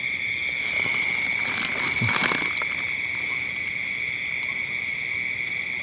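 Steady night chorus of insects and frogs: several unbroken high trills, one of them pulsing rapidly.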